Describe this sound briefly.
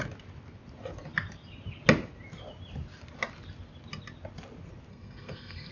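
Plastic trim tool prying at a car's rear door trim panel: a scattered series of sharp clicks and snaps as the panel's plastic retaining clips are worked loose, with light scraping in between.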